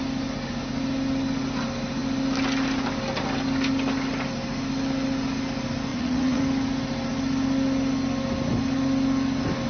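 Ship's engine machinery running with a steady hum, heard from the open deck. A short patch of clicking and clatter comes about two and a half to four seconds in.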